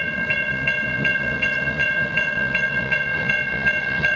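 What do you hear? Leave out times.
BNSF diesel locomotive's air horn sounding one long, unbroken chord of several steady notes as the freight train approaches.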